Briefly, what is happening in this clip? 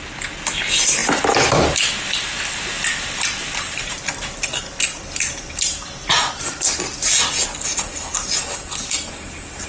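Close-miked eating of soft seafood.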